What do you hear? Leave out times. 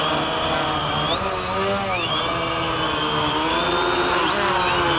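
Quadcopter's electric motors and propellers buzzing in a hover.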